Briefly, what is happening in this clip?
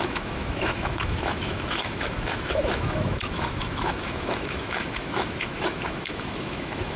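Close chewing of golden apple snail salad: a steady run of sharp, irregular crunches and wet chews from the firm snail meat.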